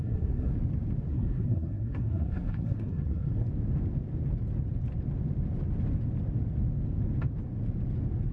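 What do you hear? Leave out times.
Airbus A330-900neo cabin noise during the take-off run, heard from inside the cabin: the Rolls-Royce Trent 7000 engines at take-off power give a loud, steady low rumble, with faint clicks and rattles over it, as the airliner runs down the runway and lifts off.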